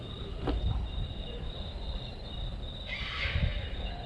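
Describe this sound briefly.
Kookaburras calling.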